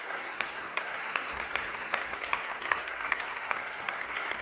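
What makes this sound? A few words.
applause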